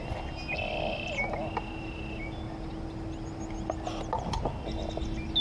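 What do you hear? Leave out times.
Frogs croaking, with short bird chirps, over a faint steady low hum.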